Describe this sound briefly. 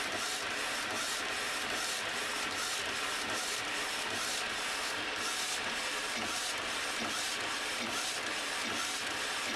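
LogoJET inkjet printer running a print job: the print-head carriage shuttles steadily back and forth.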